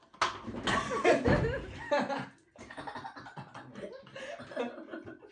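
A man laughing hard, with a woman coughing and spluttering after choking on water she drank through a straw.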